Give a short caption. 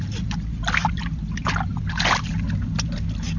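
Irregular wet splashes, sloshes and squelches of hands digging and scooping in shallow muddy water and mud.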